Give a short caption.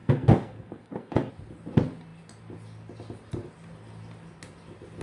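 Electric fan motor being taken apart by hand: irregular clinks, knocks and scrapes as the metal motor housing, rotor and screwdriver are handled and set down.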